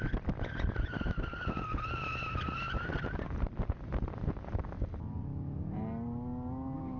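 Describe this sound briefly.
Honda S2000's 2.2-litre four-cylinder at full effort on an autocross course, heard from the open cockpit with heavy wind noise, as the tires squeal through the corners in five long stretches.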